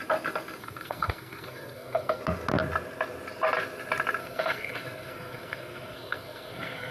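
Handling noise at a sink: scattered light clicks and taps, with one loud double knock about two and a half seconds in.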